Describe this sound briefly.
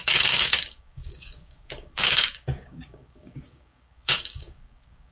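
Jelly beans being handled and dropped, clicking against each other and the surface.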